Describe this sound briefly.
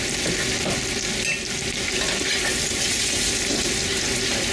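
A spoon scraping and clinking against a metal pot as a roux with onions and vegetables is stirred, over a steady frying sizzle.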